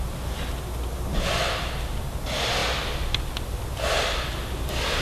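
A man breathing heavily through his nose close to the microphone, four breaths about a second apart, with two small clicks midway.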